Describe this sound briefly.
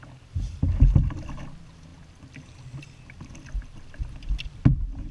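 Handling noise aboard a fishing kayak as a cod is reeled in and lifted aboard: low rumbling bumps and several separate sharp knocks.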